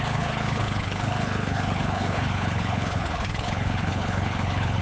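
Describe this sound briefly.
Craftsman lawn tractor's engine running steadily at a constant speed, with a few brief dips in speed in the latter part.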